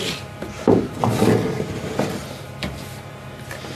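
A large plastic tub set down on a wooden worktable with a sharp knock about a second in, followed by a few lighter knocks and rubbing as containers are handled in it.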